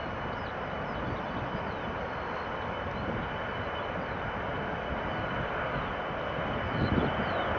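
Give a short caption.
Boeing 737 with CFM56 turbofan engines running on the runway.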